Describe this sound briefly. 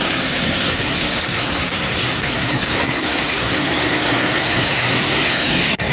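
Model railroad freight train running on layout track: steady running noise from the diesel locomotive and cars.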